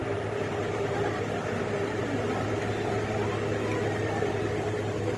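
Steady low mechanical hum over an even background noise, with no clear events.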